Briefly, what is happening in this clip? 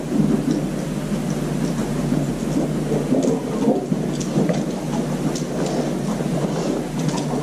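Steady rumbling room noise under a constant low hum, with scattered light ticks throughout.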